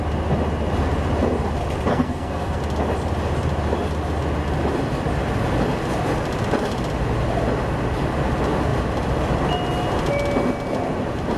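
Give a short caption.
Diesel railcar running at speed, heard from inside the passenger cabin: a steady rumble of wheels on rail with some clickety-clack over the joints.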